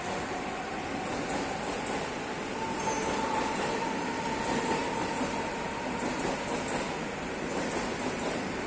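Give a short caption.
Mumbai suburban electric local train (EMU) pulling out of a station and gathering speed. Its traction motors whine and rise steadily in pitch over a continuous running noise from the wheels on the rails.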